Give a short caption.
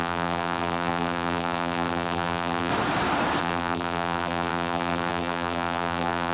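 Steady rain falling, an even hiss that does not change, with no thunder.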